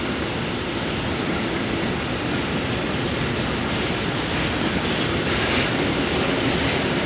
Rotterdam Centraal, Stationsplein, Rotterdam, Netherlands - Central Station during pandemic
Recorded on a Friday at 15hrs. Unusually quiet due to the pandemic.